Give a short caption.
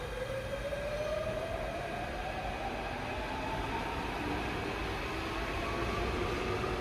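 Seoul Metro Line 2 electric subway train pulling out, its traction motors giving a whine that rises steadily in pitch as it accelerates, over a low rumble.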